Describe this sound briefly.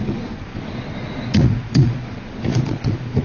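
Small metallic clicks from a pick and pin tumblers inside a four-pin euro profile cylinder lock being single-pin picked under tension.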